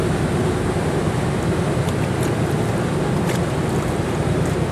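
Steady drone of a boat engine with water rushing alongside the hull: a low hum, a faint held tone above it, and a few faint clicks.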